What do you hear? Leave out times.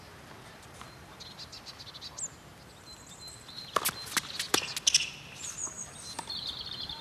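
Birds chirping.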